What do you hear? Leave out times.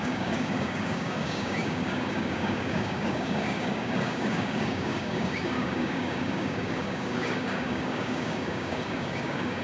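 Freight train's covered hopper cars rolling past steadily, their steel wheels clicking and clattering over the rail joints.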